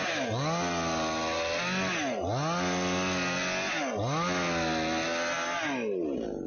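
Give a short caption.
Nagano MN 6000 two-stroke chainsaw cutting through a log.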